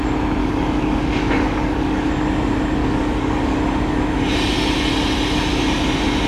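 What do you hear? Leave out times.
TEP70BS diesel passenger locomotive standing with its engine running, a steady deep hum with a strong held tone.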